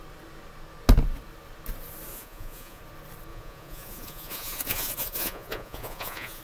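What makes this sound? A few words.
paper rustling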